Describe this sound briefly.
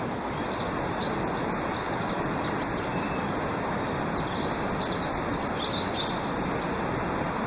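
Small songbirds chirping: a busy stream of short, high calls over a steady outdoor background hiss.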